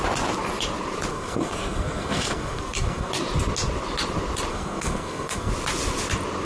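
Light, regular pats of an oiled palm on a baby's back during an oil massage, making sharp little smacks about two to three times a second.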